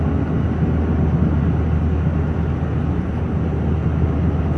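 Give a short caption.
Steady road noise inside a moving van.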